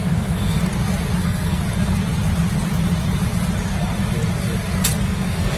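Steady low rumble of an airliner cabin on the ground shortly before takeoff, with a single sharp click about five seconds in.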